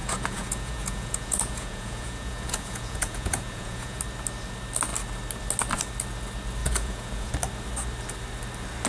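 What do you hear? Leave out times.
Typing on a computer keyboard: irregular runs of keystrokes with pauses between them.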